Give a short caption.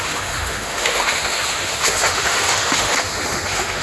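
Fast-flowing floodwater of a swollen river rushing steadily past the bank.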